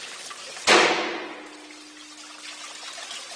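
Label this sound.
rifle shot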